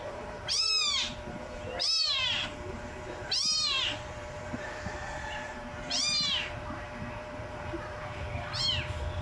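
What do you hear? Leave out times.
Very young kittens meowing.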